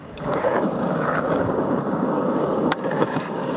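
Stunt scooter grinding along a concrete skatepark ledge: a couple of clacks at the start, then a steady scrape of metal on concrete lasting about three and a half seconds, with one more click near the end.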